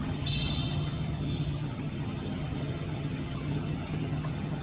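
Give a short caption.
Steady low rumbling background noise.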